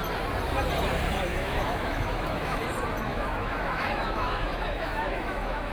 Beitou, Taipei - wedding
The wedding scene in the street, Sony PCM D50 + Soundman OKM II